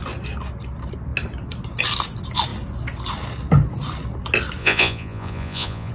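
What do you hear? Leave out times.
Close-up eating sounds: chewing crunchy cucumber salad.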